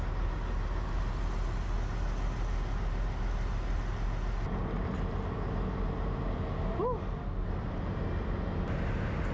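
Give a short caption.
Steady low mechanical hum and rush at a truck-stop diesel pump while fuel is pumped into a semi truck's side tank.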